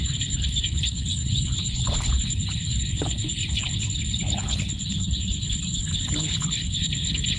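Bare hands digging and scooping in wet mud at the water's edge, with short scattered squelches and splashes. Behind them runs a steady high-pitched pulsing drone and a low rumble.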